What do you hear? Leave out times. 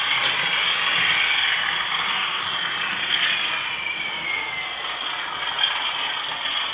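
Bachmann class 37 model diesel locomotive running along the track, its motor and gears making a steady whirring, clattering mechanical noise; the model runs noisily.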